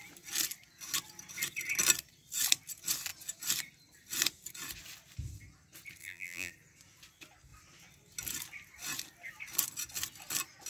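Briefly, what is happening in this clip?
A blade scraping and cutting through a tilapia: many quick, irregular scraping strokes.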